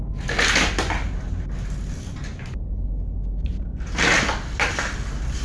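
Two short bursts of rustling, crinkling handling noise, about half a second in and about three and a half seconds in, the second ending in a sharp click, as a child's bicycle handlebar and the white plastic item on it are fiddled with.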